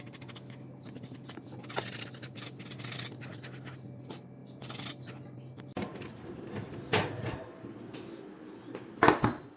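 Wire whisk scraping and rubbing against a metal pot as it mixes thick chocolate sauce, in quick repeated strokes, with a few sharper knocks of the utensil on the pot near the end.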